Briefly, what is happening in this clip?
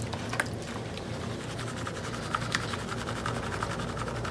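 Wet black-sand concentrate and small stones scraping and clicking against a 9-inch plastic gold pan as it is worked by hand and swirled with water, faint, with scattered sharp ticks and a steady low hum underneath.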